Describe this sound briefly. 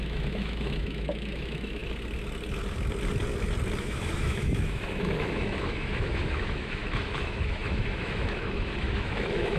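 Wind buffeting the microphone of a riding bicycle, with the tyres rumbling over a rough concrete path.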